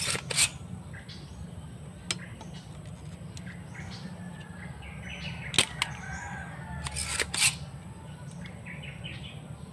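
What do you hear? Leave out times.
A spring-loaded desoldering pump snapping as it fires, about ten sharp clicks, some in quick pairs, as solder is sucked off the joints of a CRT TV circuit board. Birds chirp faintly between the snaps, over a steady low hum.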